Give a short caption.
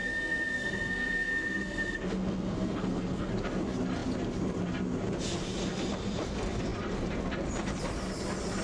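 Manx Electric Railway tram running with a steady rumble of wheels on rail, its wheel flanges screeching against the rails on very tight bends.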